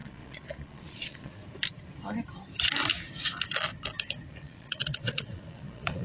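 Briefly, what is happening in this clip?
Car cabin road noise from a slowly moving car, a steady low rumble.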